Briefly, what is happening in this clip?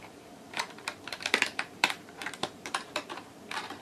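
Clear plastic retail packaging being handled and pried at by hand: irregular sharp plastic clicks and crackles.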